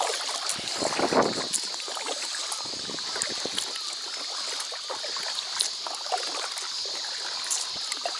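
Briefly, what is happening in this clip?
Small waves lapping against the hull of an inflatable packraft, with clothing rustling right against the microphone and scattered small knocks and clicks.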